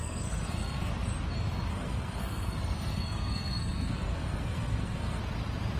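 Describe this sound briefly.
Diesel engine of a large fire tanker truck running as it drives slowly past, a steady low rumble.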